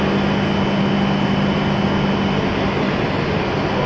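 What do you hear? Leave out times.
E7-series Shinkansen train standing at the platform: a steady hum and whir from its onboard equipment and cooling blowers.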